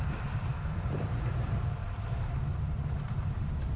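Boat under way at slow speed: a steady low rumble of its engine, mixed with wind buffeting the microphone.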